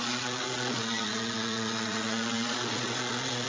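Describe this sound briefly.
Handheld power tool cutting.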